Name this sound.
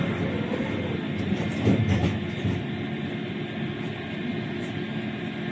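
tram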